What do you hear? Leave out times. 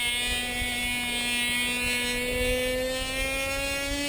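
Cox two-stroke glow engine on a homemade flying-wing model plane buzzing steadily in flight, a high drone. It dips slightly in loudness.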